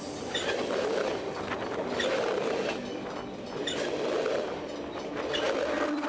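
Train wagons rolling directly overhead on the rails: a steady rolling noise with a wheel click over a rail joint about every one and a half seconds.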